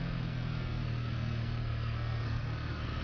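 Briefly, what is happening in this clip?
Motorcycle engine running steadily while under way on the road, with a continuous low hum.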